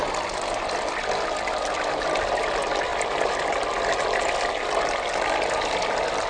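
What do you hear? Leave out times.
Water churning and splashing from the small propellers of a homemade remote-control river-cleaning boat. The sound is steady and changes level abruptly a few times.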